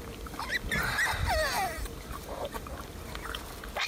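Puppies whimpering: a few thin, high whining cries that waver and fall in pitch about a second in, then two short sharp cries near the end.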